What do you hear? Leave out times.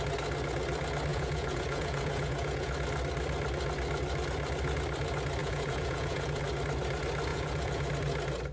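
Singer Heavy Duty sewing machine running steadily at speed, its needle stitching through braided climbing rope with a fast, even rhythm.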